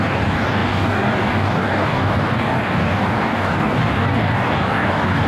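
Urban park ambience: a steady, unbroken wash of road traffic with a low rumble, with no single event standing out.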